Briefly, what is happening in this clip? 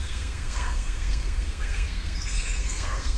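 A tree full of small birds calling, a dense chatter of short, overlapping chirps and calls, over a steady low rumble.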